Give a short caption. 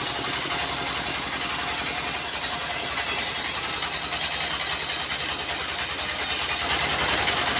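Stationary diesel engine running steadily, powering a band sawmill, with a high hiss that cuts in and out several times.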